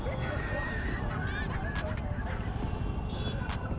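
Busy city road traffic at a signal: a steady din of two-wheeler and car engines with short vehicle horn honks.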